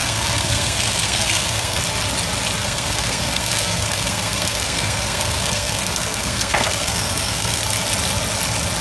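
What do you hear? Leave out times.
Prawns and noodles sizzling in a hot wok as they are stir-fried, a steady frying hiss over a low steady hum. A few sharp clicks of the spatula against the wok come through it.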